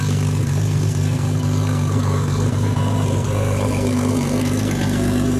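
Car engine idling steadily with a low, even hum that holds at the same pitch without revving.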